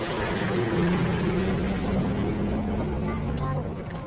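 Indistinct voices over loud, steady background noise with a low hum.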